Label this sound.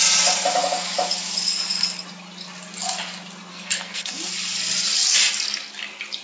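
pouring rice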